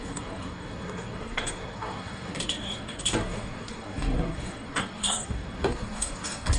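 Metal hand tools clinking and knocking as they are handled, some strikes ringing briefly, with a few low thumps in the second half over a steady background hiss.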